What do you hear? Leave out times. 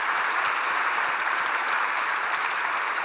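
Audience applauding steadily, a dense, even clapping from a large crowd.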